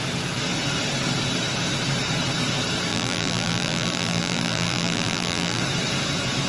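Steady, even hiss of machine-shop background noise, with one short knock at the very start as an aluminium fixture plate is set down on the machining center's cast-iron table.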